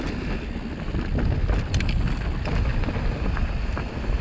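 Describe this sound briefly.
Mountain bike rolling fast down dusty, rocky dirt singletrack: wind buffeting the microphone and a steady tyre rumble, with small clicks and rattles from the bike over rocks.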